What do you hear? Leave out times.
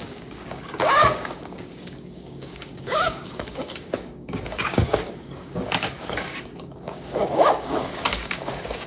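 Zipper of a fabric cosmetic bag being run shut in several short scratchy pulls, with the bag rustling as it is handled.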